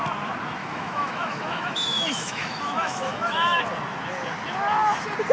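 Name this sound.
voices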